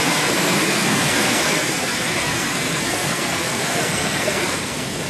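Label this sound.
waterfall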